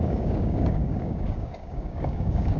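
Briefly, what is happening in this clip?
Mountain bike rolling along a dirt forest singletrack: a low tyre rumble that rises and falls, with scattered rattles and knocks as the bike goes over bumps.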